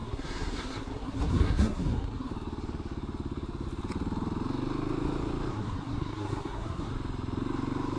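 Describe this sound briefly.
1998 Kawasaki KLR250's single-cylinder four-stroke engine running under way, its pitch climbing and dropping again and again as the throttle is worked and gears are changed.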